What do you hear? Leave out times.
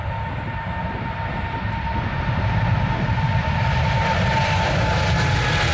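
Boeing 777F freighter's twin GE90 turbofans: a steady fan whine over a low rumble.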